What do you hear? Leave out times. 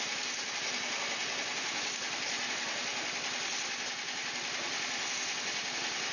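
Automatic vial filling and capping machine running steadily.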